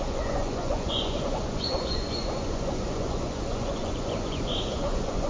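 A faint chorus of many frogs calling at once, heard as a dense, steady crackle of overlapping calls. Three short high bird chirps and a thin high whistle sound over it.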